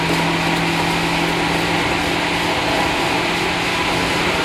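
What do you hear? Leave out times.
Ride-along sound inside a JR Kyushu 103 series 1500-subseries motor car: the MT55 traction motors and gears whine in several tones that slowly rise in pitch as the train gathers speed, over steady wheel and rail noise.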